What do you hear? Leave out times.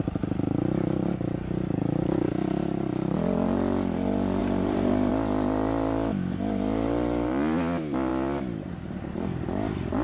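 Dirt bike engine running hard on a trail ride, its pitch rising and falling again and again as the throttle is opened and closed.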